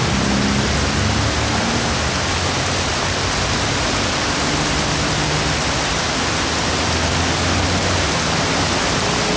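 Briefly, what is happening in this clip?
Steady rain, an even hiss that grows slowly louder.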